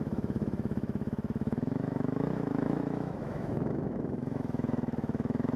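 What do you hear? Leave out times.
Husqvarna dirt bike engine running as it is ridden, its pitch stepping up and down several times with throttle and gear changes.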